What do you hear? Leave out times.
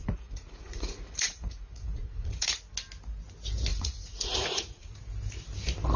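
Pomeranian biting and gnawing a dried duck-cartilage chew.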